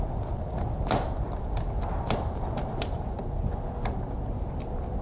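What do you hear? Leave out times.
Scattered sharp clicks and knocks of plastic cowl trim being handled and unclipped in a car's engine bay.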